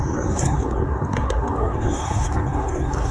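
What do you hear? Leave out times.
Steady low outdoor rumble.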